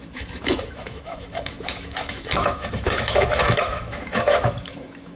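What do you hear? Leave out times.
Chef's knife sawing through a lake trout's backbone behind the head on a wooden cutting board.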